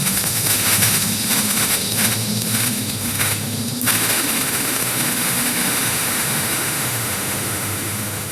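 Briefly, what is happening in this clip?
A burning Senko Hanabi sparkler of baking soda, sulfur and charcoal, its molten drop sizzling with soft, dense crackles as it throws sparks.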